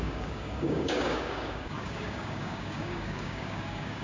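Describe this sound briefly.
Bowling alley noise.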